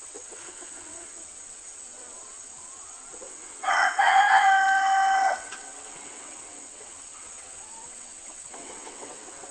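A Dominique rooster crowing once, about three and a half seconds in, a single drawn-out call of under two seconds.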